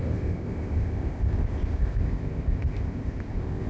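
Wind buffeting a phone microphone: an uneven low rumble that swells and dips, with a faint hiss above it.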